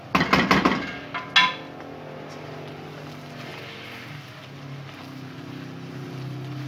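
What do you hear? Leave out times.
Oil sizzling in a wok.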